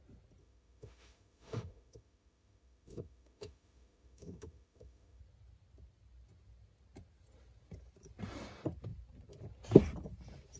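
Sparse light clicks, taps and rustles of hands handling a rubber-faced pedal cover against a car's metal clutch and brake pedals while marking its holes with a Sharpie marker. One sharper knock comes about ten seconds in.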